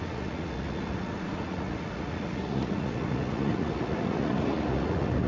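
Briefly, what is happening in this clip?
Space Shuttle orbiter Discovery gliding in unpowered on final approach, no engine running.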